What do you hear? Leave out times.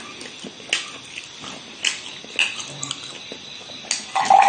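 Whisky poured from a glass bottle into a cup.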